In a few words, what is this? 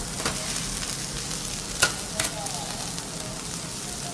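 griddle sizzle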